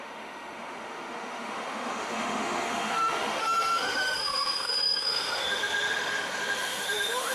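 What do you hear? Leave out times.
SEPTA Silverliner IV electric multiple-unit train pulling into a station and braking. The rumble of the cars grows louder as it comes in.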